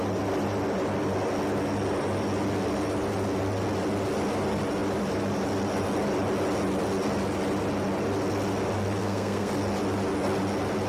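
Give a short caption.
Lockheed C-130J Super Hercules turboprop engines running steadily as the aircraft taxis.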